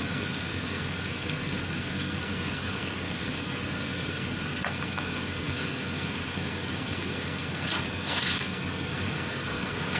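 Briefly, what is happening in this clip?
A steady mechanical hum with a few scattered knocks.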